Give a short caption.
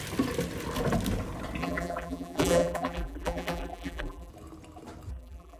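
Hot water and boiled cauliflower florets poured from a pot into a plastic colander in a stainless steel sink, the water splashing and draining away.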